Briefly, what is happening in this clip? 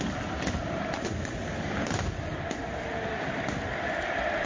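Aerial fireworks bursting and crackling in a rapid, irregular string of sharp bangs, over the steady noise of a large stadium crowd.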